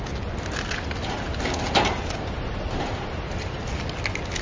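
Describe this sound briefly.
Bark and kindling being handled and set down on a steel pop-up fire pit: scattered light cracks and rustles.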